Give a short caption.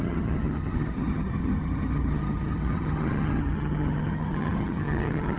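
Sport motorcycle engine heard from on board, its pitch climbing and dropping again and again as the rider accelerates and eases off through the bends, over a steady rush of wind and road noise.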